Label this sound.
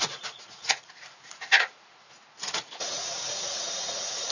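knife cutting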